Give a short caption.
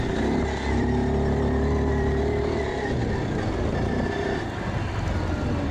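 Quad bike engine running while being ridden, holding a steady note for long stretches.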